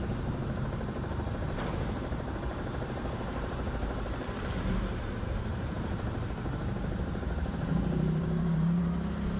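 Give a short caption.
Motorcycle engine running while riding, with road and wind noise.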